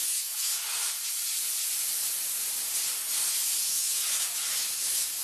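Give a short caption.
Haas TM-1 CNC mill cutting an aluminium part with an end mill under flood coolant: the spindle and cut hold steady whining tones.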